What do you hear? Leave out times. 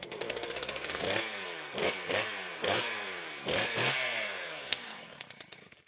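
Small gasoline engine revved in a series of throttle blips.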